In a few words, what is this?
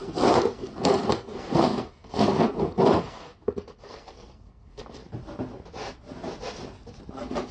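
snow shovel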